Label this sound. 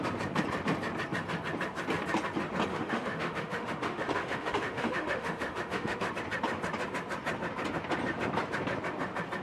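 steam locomotive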